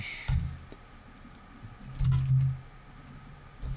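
A few scattered keystrokes and clicks on a computer keyboard, typing into a browser address bar.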